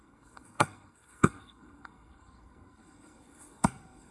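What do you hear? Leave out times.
Thrown knives striking a wooden target.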